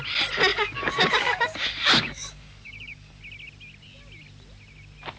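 A busy, loud stretch of mixed voices and clatter ends in a loud burst about one and a half seconds in, giving way to small birds chirping softly and repeatedly.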